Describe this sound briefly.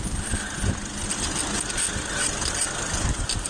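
Bicycle rolling along a concrete sidewalk, its frame and front basket rattling, with many small knocks as the wheels jolt over cracks and slab joints, over a steady low rumble.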